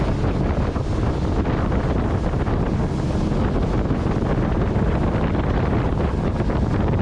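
Loud, steady wind rush buffeting the microphone of a boat running at speed over open sea, with water rushing past the hull.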